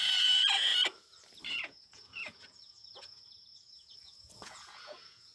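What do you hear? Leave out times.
A brood of chicks peeping in many short, high cheeps while a hen clucks among them.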